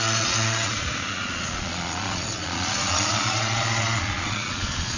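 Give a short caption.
Several petrol brush cutters running at once as they cut ripe rice stalks. Their engines overlap at slightly different pitches that rise and fall, with short hissing surges.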